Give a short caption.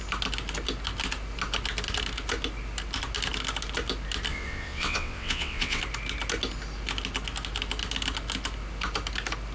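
Steady touch-typing on a Filco Majestouch 2 mechanical keyboard with Cherry MX Brown switches, about 60 words a minute: a dense, uneven patter of keystrokes with no pauses.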